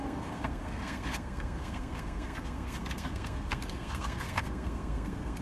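Gloved hands handling a leather gear-lever boot and gear knob: irregular small clicks, taps and rustles over a steady low rumble.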